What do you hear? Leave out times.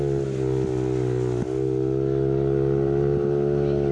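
Small four-stroke peewee dirt bike engine running under throttle at a fairly steady pitch.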